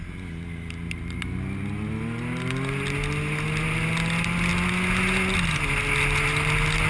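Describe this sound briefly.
Vehicle engine under load, its pitch climbing and falling again and again, with sudden drops of pitch a few times as gears change. Wind and road noise swell with the speed.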